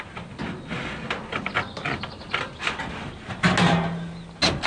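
Window trim clicking and rattling as it is handled and pressed into place against the window frame, followed near the end by a few louder knocks of footsteps on the steel roof panels.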